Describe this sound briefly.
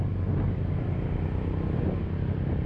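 Honda Click 125i scooter's single-cylinder engine running steadily under load, climbing a steep hill with a passenger aboard. The engine note swells and eases a little with the throttle, over road and wind noise.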